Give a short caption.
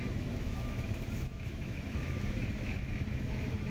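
A motor vehicle engine running steadily, a loud low rumble.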